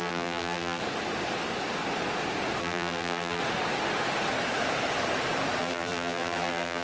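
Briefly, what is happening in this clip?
Heavy rain pouring steadily onto corrugated metal and clay-tile roofs, a dense, even hiss.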